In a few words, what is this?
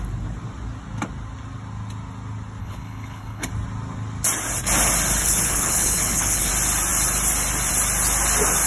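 pressure washer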